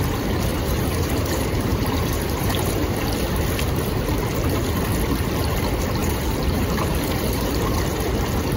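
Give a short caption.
Shallow woodland creek flowing steadily.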